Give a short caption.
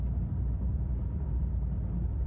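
Scania R580 truck's V8 diesel engine running under way, heard from inside the cab as a steady low drone mixed with road noise.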